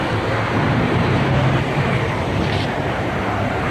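Steady hum of distant city traffic, even and unbroken, with a faint low drone in the middle.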